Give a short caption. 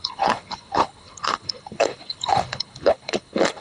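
Close-miked bites and chewing of a crunchy food.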